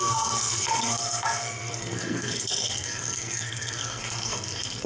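Sliced onions sizzling in hot cooking oil in an aluminium pressure-cooker pot, with a steady hiss. A metal ladle stirs them and clinks against the pot a few times in the first three seconds, and there is a louder knock near the end.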